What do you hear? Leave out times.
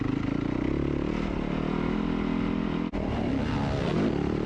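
Dirt bike engine running under the rider, revving up and easing off with the throttle, its pitch dipping briefly several times between gear changes on a climbing dirt track.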